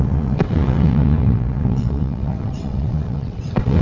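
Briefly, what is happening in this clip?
Aerial fireworks going off overhead.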